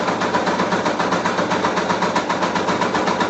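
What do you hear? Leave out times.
Yawei HPE servo-driven turret punch press punching sheet metal at high speed: a continuous rapid run of punch strokes, with a steady machine hum underneath.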